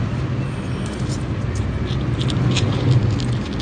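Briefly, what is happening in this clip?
Small clicks and light scratching of fishing hooks, line and a coiled-wire spring bait holder being handled, many short ticks scattered irregularly, over a steady low hum.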